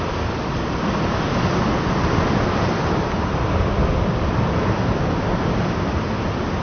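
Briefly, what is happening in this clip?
Ocean surf breaking on the shore with wind, a steady rushing noise.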